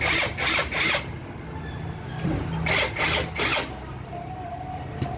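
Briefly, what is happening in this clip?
Cordless drill-driver turning screws in a sheet panel of a water treatment plant's housing, running in short bursts.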